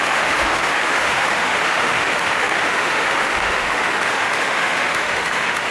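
A group of people applauding: a dense, steady patter of many hand claps that swells up and holds.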